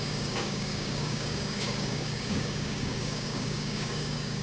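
A steady low hum fills a large gymnasium, with a faint high whine. A few soft knocks and shuffles come from a crowd standing quietly.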